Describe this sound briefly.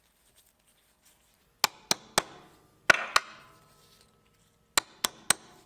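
About ten sharp metal-on-metal hammer taps in quick groups of two or three, some ringing briefly, as a steel hammer drives a bicycle pivot pin out of its bushing on a vise anvil.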